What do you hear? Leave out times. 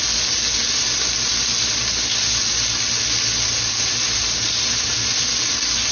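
Chicken pieces sizzling steadily as they fry in a pan under a glass lid.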